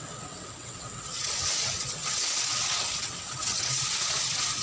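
Rustling of tall grass and leaves being pushed through, starting about a second in and coming in several louder swishes.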